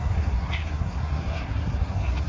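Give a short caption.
Birds chirping.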